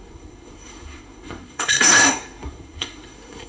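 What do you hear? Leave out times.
Light clinks of a metal teaspoon against a saucepan.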